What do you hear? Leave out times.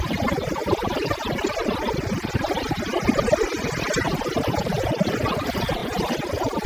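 Wind buffeting the camera microphone while riding a BMW F800GS motorcycle, with the bike's parallel-twin engine running underneath.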